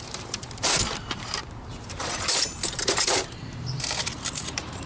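Metal clinks and scrapes from hand tools and loose TV metal parts being handled during dismantling, in four or five short bursts.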